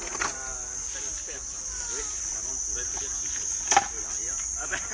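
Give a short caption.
Wooden polybolos shooting bolts.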